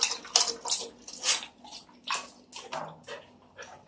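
A thirsty dog lapping water from a plastic bucket: quick, irregular wet laps, about three a second.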